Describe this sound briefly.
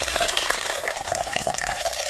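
Plastic cup handled close to the microphone.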